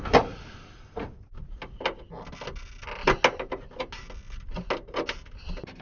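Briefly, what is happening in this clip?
An exhaust diesel particulate filter being wrestled out from under a car: irregular metal knocks, scrapes and clunks as it catches against the subframe.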